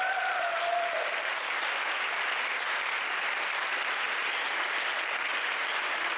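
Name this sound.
applause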